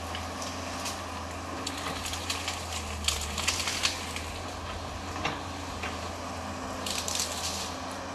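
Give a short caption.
Caterpillar 320C L excavator's diesel engine running steadily with a low hum as the bucket tears through brush and small trees. Sharp cracks, snaps and knocks of breaking wood and the working bucket come in clusters.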